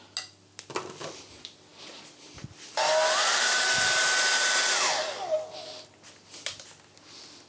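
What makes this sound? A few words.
hair dryer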